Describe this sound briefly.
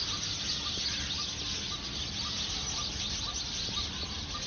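Outdoor nature ambience: birds chirping in a steady, dense high chorus, with a faint repeated call and a low rumble underneath.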